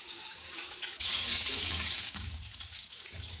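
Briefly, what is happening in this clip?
Battered fish pieces sizzling in hot oil in a frying pan, a steady frying hiss that swells louder a few times, with light knocks of a wooden spatula as the pieces are turned.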